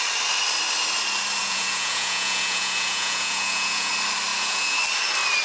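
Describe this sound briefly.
Handheld rotary polisher with a buffing pad running at a steady speed, buffing compound on a wood trim panel to a gloss.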